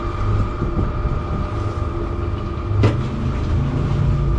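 Electric cement mixer running, its drum turning with a steady hum and low rumble, and one sharp knock about three seconds in.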